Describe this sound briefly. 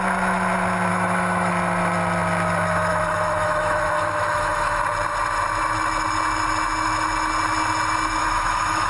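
Yamaha R1's inline-four engine running at a steady cruise on the road.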